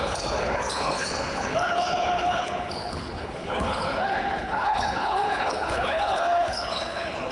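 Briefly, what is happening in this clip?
A basketball being dribbled on a hardwood court, with players' voices calling out, in a large sports hall.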